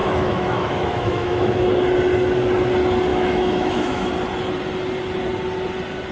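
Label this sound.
tractor engine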